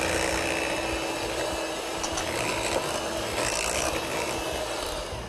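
Electric hand mixer (Philips, 300 W) running steadily, its beaters churning thick cream-cheese batter in a glass bowl. The sound dies away just before the end.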